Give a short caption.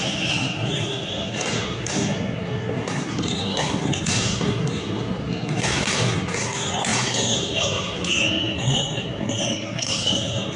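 A doubles rally in a racket sport inside a large hall.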